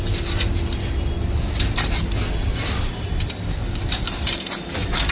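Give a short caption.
Coil of soft copper AC pipe being unrolled along a concrete floor, held down underfoot: scattered light clicks, ticks and scrapes of the copper against the concrete over a steady low rumble.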